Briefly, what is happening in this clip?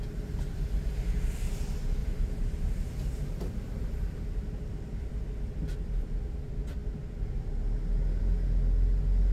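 A car driving on city streets: a steady low rumble of road and engine noise.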